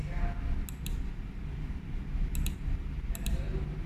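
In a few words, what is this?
control clicks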